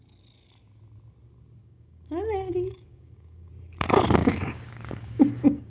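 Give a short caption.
Domestic tabby cat purring steadily.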